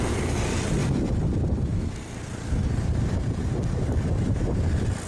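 A 2006 Trane XL14i 5-ton air conditioner condensing unit running: a steady low rumble of the outdoor fan and compressor, with a high hiss of air that drops away after about a second.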